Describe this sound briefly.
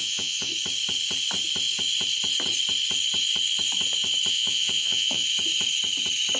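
KitchenAid Artisan espresso machine steaming milk through its steam wand.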